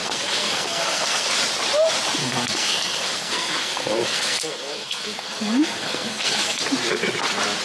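Scattered, low human voices with short murmured utterances, one a brief "ừ" a little after the middle, over steady forest background noise with a few sharp clicks.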